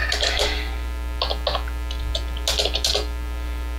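Computer keyboard typing in three short bursts of keystrokes, faint, over a steady low hum.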